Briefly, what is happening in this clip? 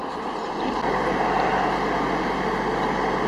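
Steady vehicle engine noise, as from idling trucks.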